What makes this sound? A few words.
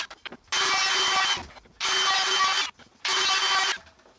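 router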